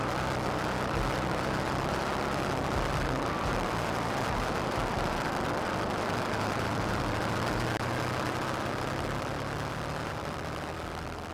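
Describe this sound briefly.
Twin-engine kart's engines running steadily at speed, heard from onboard.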